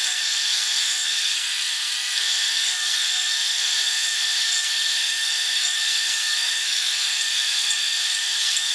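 Job site table saw with a flat-top-grind blade running at full speed, a steady motor whine while waste is nibbled out between the dovetail cuts. Near the end the saw is switched off and winds down, its whine falling in pitch.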